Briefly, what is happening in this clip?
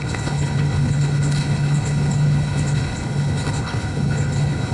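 A horse's hoofbeats on sand arena footing, soft and muffled.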